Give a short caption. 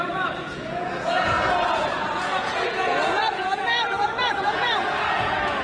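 Spectators' and coaches' voices calling out, echoing in a gymnasium.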